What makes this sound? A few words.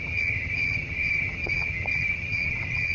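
cricket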